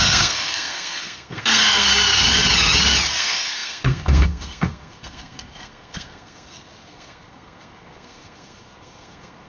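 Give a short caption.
Handheld electric drill boring into the steel of an old ax head in several bursts, its motor whine rising and falling as it spins up and slows. A few sharp knocks come between the bursts.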